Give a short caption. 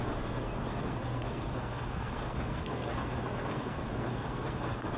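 Steady rain falling on shallow water, an even hiss with a few sharper drop ticks. A steady low hum runs underneath.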